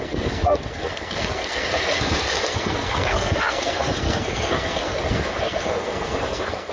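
Small waves washing onto a sandy lakeshore, with wind rumbling on the microphone.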